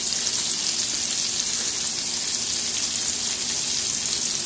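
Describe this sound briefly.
Sardines shallow-frying in hot oil in a wok, a steady high sizzling hiss that holds unchanged throughout.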